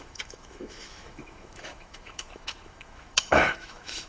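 Close-miked chewing of a mouthful of instant cup-ramen noodles: soft wet mouth clicks and smacks, with one brief louder mouth noise about three and a half seconds in.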